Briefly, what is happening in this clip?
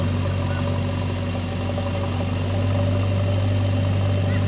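JCB backhoe loader's diesel engine running as the machine drives over the ground with its front bucket lowered, levelling soil.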